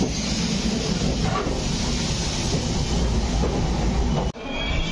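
Indian Railways sleeper coach running, heard at its open door: a steady rumble with the clatter of wheels on track. Near the end the sound breaks off sharply and high, steady squealing tones come in.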